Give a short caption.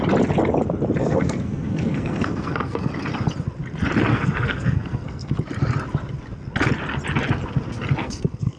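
Mountain bike descending a dirt trail at speed: tyres rolling over hardpack and loose gravel, with the bike rattling and knocking over bumps and wind rushing over the camera's microphone. The noise rises and falls constantly with the terrain.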